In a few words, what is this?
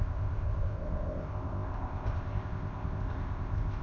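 car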